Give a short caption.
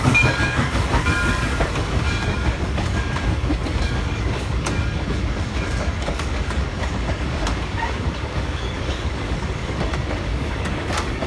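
Frisco 1630, a 2-10-0 Decapod steam locomotive, sounds its chord steam whistle.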